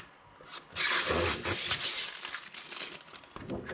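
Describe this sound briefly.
Thin plastic sheet being handled and set into the vacuum former's frame.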